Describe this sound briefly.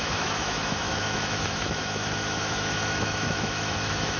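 Yamaha FZ150i motorcycle's single-cylinder engine running steadily at high revs at highway speed, under a rush of wind noise.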